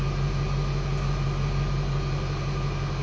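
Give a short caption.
Audi A8 D3's 4.4-litre V8 petrol engine idling steadily at the stock twin tailpipes on a cold engine, a deep, even exhaust note. It eases slightly quieter over the stretch, with no revving.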